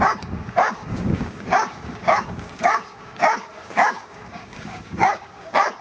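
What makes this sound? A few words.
dog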